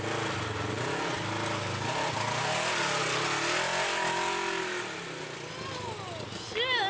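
Polaris RZR XP side-by-side's engine pulling away, its pitch rising and falling as it revs through the middle, then easing off a little. A laugh is heard at the start and a voice near the end.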